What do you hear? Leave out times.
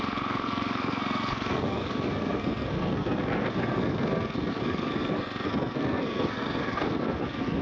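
A motorized bicycle's 5 hp Briggs & Stratton single-cylinder lawnmower engine running steadily under way.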